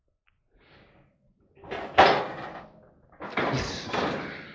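Sheet-steel top panel of a White Westinghouse clothes dryer being lifted open: a sharp metal clank about two seconds in, then a longer stretch of metal rattling and scraping.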